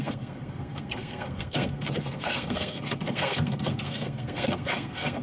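Metal-framed sliding screen door being pushed along its track, its rollers scraping and clattering in uneven jerks. It still runs roughly despite WD-40 on the wheels and tracks.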